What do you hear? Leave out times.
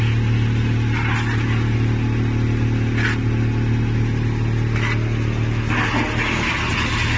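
Electric-motor-driven wood-processing machine running with a steady low hum and a rushing hiss.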